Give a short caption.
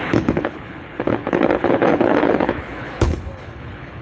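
Aerial fireworks display: shells bursting overhead.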